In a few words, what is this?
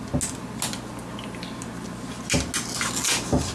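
plastic film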